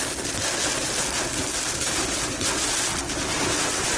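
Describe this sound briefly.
Heavy rain mixed with hail pelting a vehicle's roof and windshield, a dense, steady patter of countless impacts heard from inside the car.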